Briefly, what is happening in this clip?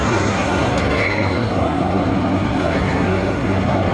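Yellow JR West 113 series electric train pulling out of the station over a steady low rumble.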